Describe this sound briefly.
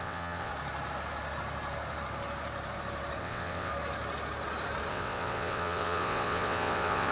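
Massey Ferguson 246 4WD tractor's diesel engine running steadily under load while driving a rotavator through wet paddy mud.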